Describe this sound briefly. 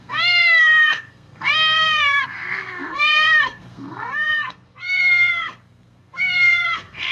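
A cat meowing, about ten separate meows that rise and fall in pitch.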